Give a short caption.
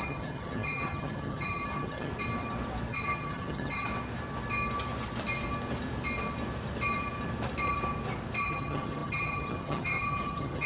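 Amtrak Surfliner train pulling away from the station, its low running hum and wheel noise fading as it goes.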